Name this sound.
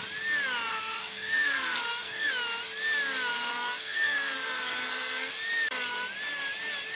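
power tool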